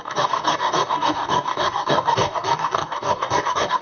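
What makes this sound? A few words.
ice grating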